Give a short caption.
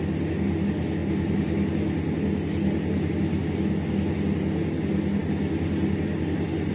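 A steady, unchanging low drone with hiss over it, with no distinct knocks, barks or other events.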